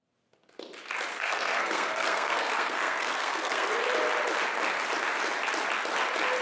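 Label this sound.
applause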